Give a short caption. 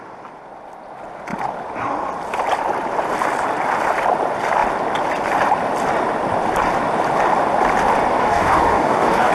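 Highwood River running fast and high.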